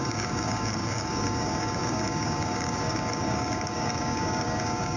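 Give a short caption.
Cabin noise inside a Boeing 737-800: the CFM56 jet engines running with a steady rushing roar.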